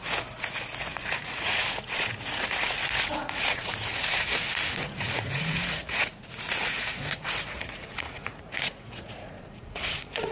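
Paper and plastic crinkling and rustling as hands squeeze and fold a paper squishy, with scattered sharp crackles; it goes quieter for a moment near the end.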